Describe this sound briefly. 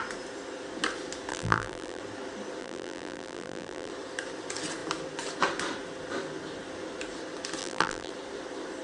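Metal cake spatula spreading whipped cream on a sponge cake, with irregular light clicks and taps as the blade knocks against the cake and the foil cake board, over a steady background hum.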